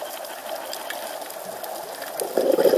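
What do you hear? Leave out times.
Muffled underwater sound picked up by a diving camera: a soft hiss.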